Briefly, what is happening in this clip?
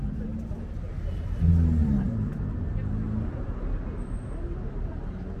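City street traffic, with cars running along the road beside the sidewalk as a steady rumble.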